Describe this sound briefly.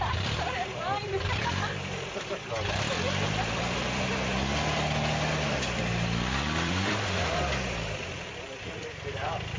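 Lifted Toyota 4Runner's engine idling as it crawls up a steep rock ledge.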